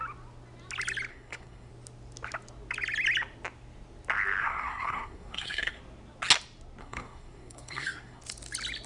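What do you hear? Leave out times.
A budgerigar chattering and chirping in short bursts throughout, with one sharp click.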